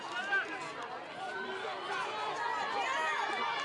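Spectators yelling and cheering for sprinters mid-race, many loud voices overlapping with no single speaker standing out.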